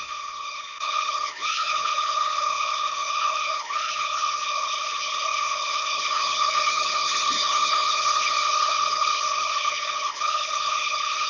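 Small toy quadcopter hovering, its propeller motors giving a steady high-pitched whine that dips briefly in pitch three times.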